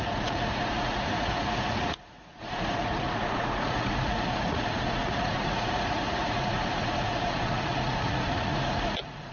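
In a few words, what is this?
engine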